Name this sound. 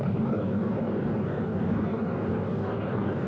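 aircraft engine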